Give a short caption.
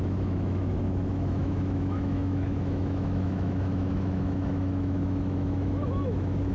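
A jump plane's engine and propeller drone steadily and loudly inside the cabin.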